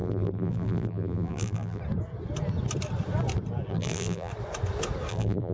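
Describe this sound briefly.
Distant shouting voices of players and spectators across an open soccer field.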